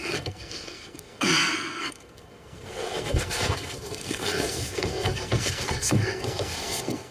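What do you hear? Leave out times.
A man crawling through a cramped attic among ducts and conduit.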